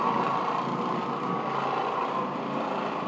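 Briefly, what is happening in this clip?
Oreck Orbiter orbital floor machine running steadily, its bonnet pad scrubbing carpet as it is pushed back and forth.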